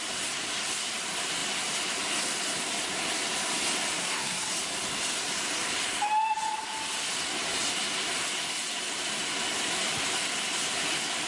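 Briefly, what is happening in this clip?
GWR Hall-class steam locomotive 4936 Kinlet Hall hissing steadily from its cylinder drain cocks as it stands.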